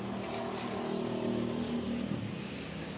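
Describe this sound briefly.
A motor vehicle engine running.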